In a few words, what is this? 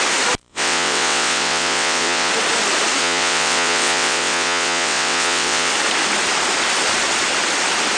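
flowing water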